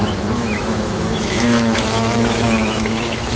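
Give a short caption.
Honeybees buzzing close by in numbers: a steady drone with wavering pitch that swells as single bees fly near.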